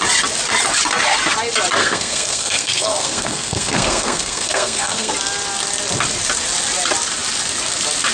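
Two metal spatulas clacking and scraping on a flat iron griddle, chopping and turning cabbage and greens over a steady sizzle of frying.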